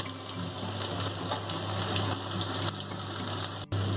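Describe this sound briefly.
Batter-coated capsicum and French beans deep-frying in hot oil in a wok.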